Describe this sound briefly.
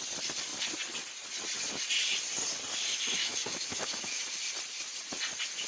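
Compressed air from a blow gun blasting dust out of an electric drill.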